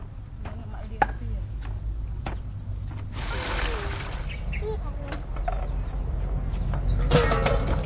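Water poured from a plastic pitcher into a large plastic basin, a hiss lasting about a second near the middle, with irregular knocks of a wooden pestle in a mortar and brief voices.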